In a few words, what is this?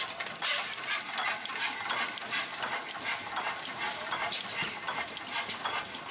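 gas engine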